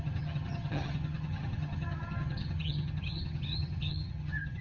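Steady low pulsing of an engine running, the loudest sound throughout. From about halfway through, a white-rumped shama (murai batu) sings over it: a row of four quick sweeping whistles about half a second apart, then higher rising notes near the end.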